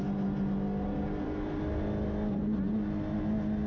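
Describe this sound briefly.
Citroën C2 R2 rally car's 1.6-litre four-cylinder engine running hard at high revs, heard on board. Its note holds a fairly steady pitch, dips briefly a few times.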